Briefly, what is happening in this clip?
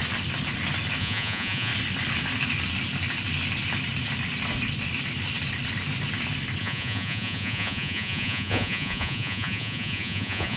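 Turkey pieces sizzling in hot oil in a frying pan.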